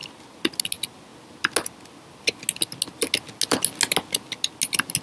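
Typing on a computer keyboard: quick runs of key clicks with short pauses between them, as words are typed out one after another.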